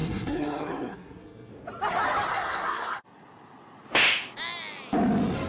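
Short cries that rise and fall in pitch, a burst of noise in the middle, then a quick run of sharp whacks, about three a second, near the end.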